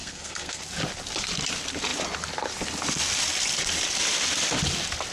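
Fillet knife cutting deer meat into small chunks on a plastic cutting board: faint, scattered taps and clicks of the blade against the board, with a soft hiss around three to four and a half seconds in.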